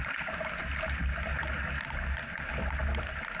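A canoe gliding through shallow river water: water washes along the hull over a low rumble. Many irregular sharp ticks of rain hit the camera.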